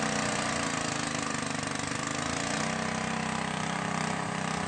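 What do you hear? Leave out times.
Small engine running steadily, driving a fish-feed pellet extruder as it presses out floating pellets.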